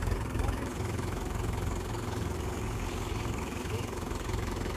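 Mahindra tractor diesel engine idling steadily with a low, even throb.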